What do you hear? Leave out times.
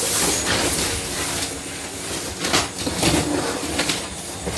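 Packaging being pulled off a boxed machine: bubble wrap and plastic sheeting rustling and crinkling, broken by a few sharp knocks of handling.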